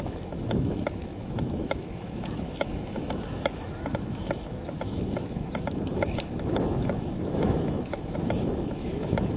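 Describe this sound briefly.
Wind rumbling on the microphone of a camera mounted on a moving handcycle, with road rumble and scattered sharp clicks and rattles from the machine.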